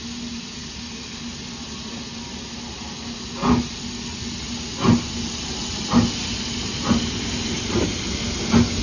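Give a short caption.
BR Standard Class 4 4-6-0 steam locomotive, a two-cylinder engine, running light.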